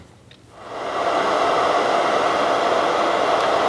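Hand-held hair dryer switched on about a second in, coming up to speed quickly and then running steadily, a rush of air with a faint motor hum in it.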